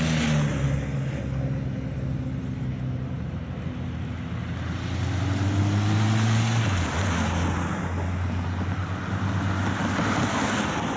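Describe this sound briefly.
Race-convoy motorcycles and cars passing close by one after another, engine notes swelling and falling away with each pass.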